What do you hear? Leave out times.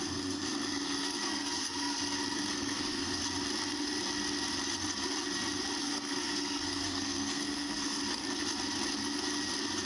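1952 Allis-Chalmers WD tractor's four-cylinder engine running steadily under load while its two-row mounted corn picker works through standing corn, slightly sped up.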